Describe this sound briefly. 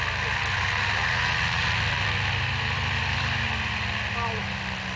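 Antonov An-2 biplane's nine-cylinder radial engine running at low power while the aircraft taxis to park.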